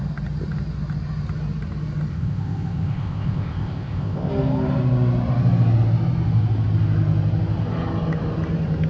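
Propeller engines of two small aerobatic planes droning overhead. The sound grows louder about four seconds in, and its pitch falls as they pass.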